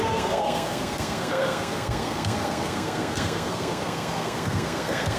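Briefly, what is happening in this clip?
Soccer ball kicked back and forth on artificial turf: half a dozen dull thuds at uneven intervals.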